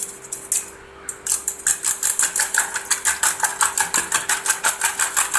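A coil-spring whisk beating raw eggs in a stainless steel bowl: fast, rhythmic clicking as the whisk strikes the metal, about five strokes a second. It starts with a few scattered strokes and settles into a steady rhythm after about a second and a half.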